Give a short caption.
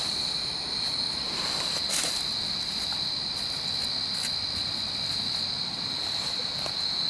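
A steady, high-pitched night chorus of crickets or katydids.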